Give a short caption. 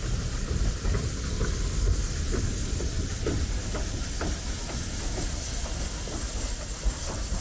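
Steam train running on the rails.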